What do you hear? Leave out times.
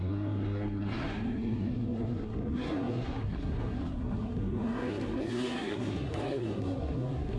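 Formula Offroad buggy's engine revving hard over and over, its pitch sweeping up and down in quick rises and falls as the paddle tyres spin through mud.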